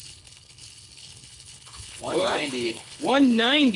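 Bacon sizzling in a skillet over a campfire, a steady hiss. About two seconds in, a voice gives two loud, drawn-out calls that waver up and down in pitch.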